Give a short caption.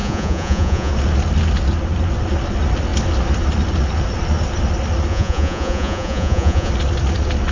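Steady low rumble of riding a mountain bike on a paved path: wind buffeting the microphone and the tyres rolling over the asphalt.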